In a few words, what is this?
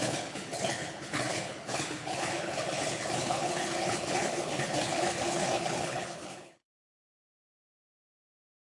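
tractor engine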